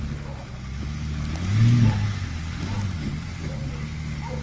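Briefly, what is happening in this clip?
Range Rover P38 engine running low under load as the vehicle climbs over rocks, revved up and back down in several bursts.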